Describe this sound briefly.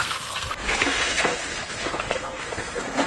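A hooked catfish thrashing at the pond's surface: continuous rapid, irregular splashing and slapping of water.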